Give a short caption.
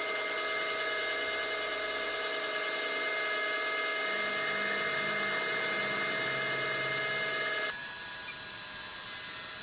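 Milling machine running at about 1000 RPM with a steady multi-tone whine while a 6 mm carbide three-flute end mill, hand-fed, roughs a slot into steel arms.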